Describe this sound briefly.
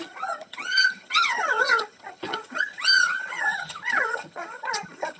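Bouvier des Flandres puppies whimpering and crying in a run of high-pitched cries that rise and fall in pitch.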